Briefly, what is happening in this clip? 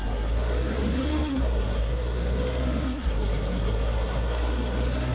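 Kawasaki Ninja 500's parallel-twin engine with twin carburettors, heard close to its intake and subdued exhaust.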